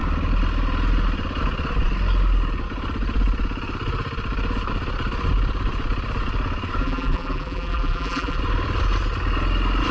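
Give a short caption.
Dirt bike engine running at varying throttle over a rough sandy trail, under heavy wind rumble on the microphone. Scattered knocks and clatter from the bumps.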